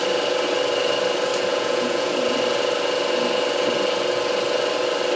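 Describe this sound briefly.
Super 8mm film projector running: a steady mechanical whir with a constant hum.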